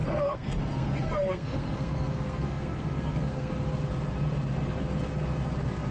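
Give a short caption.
Kubota tractor's diesel engine running steadily under load, driving a front-mounted snow blower through wet slush, heard from inside the cab as a continuous low drone with a faint steady whine above it.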